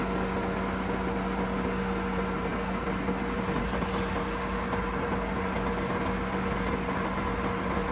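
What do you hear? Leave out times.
Diesel engine of a heavy earthmoving machine running steadily at one speed, heard from its cab: an even drone with a constant low hum.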